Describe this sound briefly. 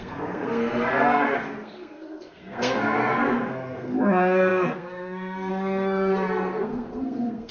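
Cows mooing: several calls, one after another, rising and falling in pitch.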